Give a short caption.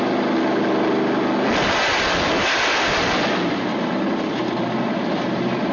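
Big engine of a custom drag-style motorcycle running loudly on a stand.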